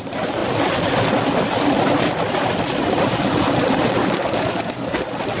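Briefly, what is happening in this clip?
Wind rushing over the camera microphone, with tyre and road noise from a bicycle riding at about 20 mph, rising and falling in level with a few sudden dips.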